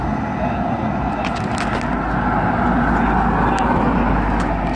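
Outdoor street traffic noise, a steady rumble that swells about three to four seconds in, as a vehicle passing would, then eases off, with a few sharp clicks.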